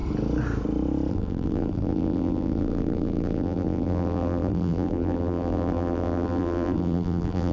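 Bajaj Pulsar RS200's single-cylinder engine running under way, its pitch rising and falling with the throttle and dipping twice, about halfway through and near the end.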